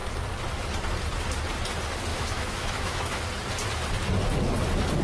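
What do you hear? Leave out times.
Steady rain falling in a thunderstorm.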